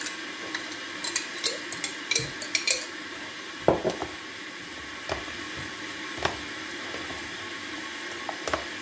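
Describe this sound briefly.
A metal spoon scraping and stirring chopped cucumbers, tomatoes and dill dressed with sauce in a bowl, with scattered clinks and taps against the bowl and a glass jar.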